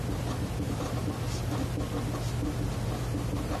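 Sharpie felt-tip marker writing on paper: faint, short, scratchy strokes as a word is written out.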